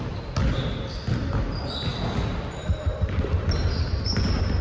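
Basketballs bouncing on a hardwood gym floor: irregular thumps from more than one ball, with short high sneaker squeaks on the court.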